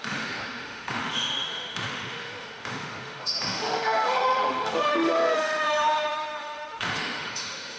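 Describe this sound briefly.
A basketball bouncing on a wooden gym floor, with players' voices echoing in a large hall.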